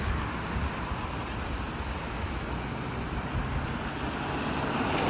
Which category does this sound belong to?
Sound effects > Vehicles